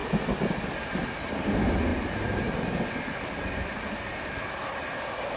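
An electric express passenger train, an InterCity 225 set, passing at speed in heavy rain: a steady rolling rumble of wheels on rail, heaviest about one and a half seconds in. A humming whine comes in near the end as the locomotive at the rear goes by.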